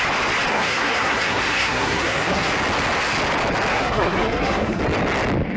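Loud, steady jet noise from a B-1B Lancer bomber's four turbofan engines as it flies low past and climbs away, the roar overloading the microphone like wind noise.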